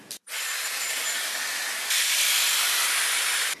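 Dyson Airwrap hair styler blowing on its highest fan and heat setting: a steady rushing hiss of air that gets louder about halfway and cuts off suddenly just before the end.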